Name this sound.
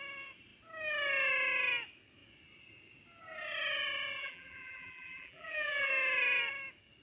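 wild animal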